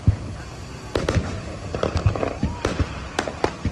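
Aerial fireworks bursting: a string of sharp bangs and crackling pops at irregular intervals, several of them close together toward the end.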